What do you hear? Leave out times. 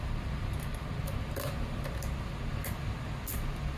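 Light clicks and taps of a brass key being handled and drawn out of a wafer cam lock.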